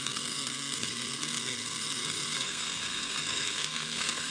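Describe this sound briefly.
MIG/MAG welding arc running on Migatronic's Intelligent Arc Control, a modified short arc, while a root pass is welded downhill on a steel pipe joint: a steady hiss whose tone shifts slightly several times.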